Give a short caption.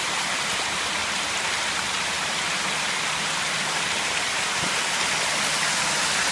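Small forest creek running over mossy rocks.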